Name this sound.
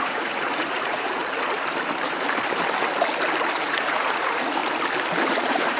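river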